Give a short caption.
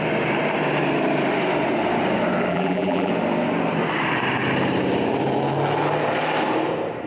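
Performance cars accelerating away one after another, engines revving and exhausts rising in pitch.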